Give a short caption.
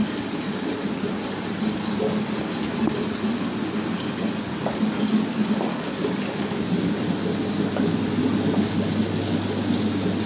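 Steady rush of bubbling, running water from the aquarium tanks' aeration and filtration.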